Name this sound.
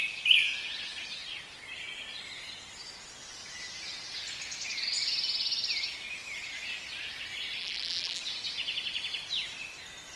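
birds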